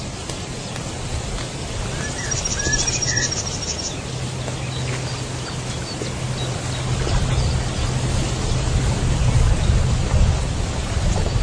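Outdoor ambience: a steady hiss, with a bird giving a rapid high trill and a few chirps about one and a half to three and a half seconds in, and a low hum through the middle.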